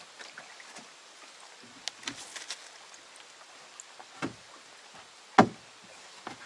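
Scattered light clicks and knocks, with one sharp, louder knock about five and a half seconds in.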